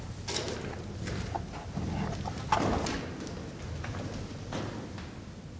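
Scuffs and scattered light knocks of someone clambering about among the steel bracing inside the tank, the loudest knock about three seconds in.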